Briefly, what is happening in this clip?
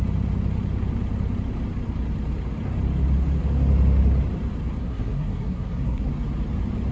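Hino RG230K coach heard from inside the passenger cabin: a steady low engine rumble mixed with road noise. The engine note rises and falls as the bus speeds up and slows.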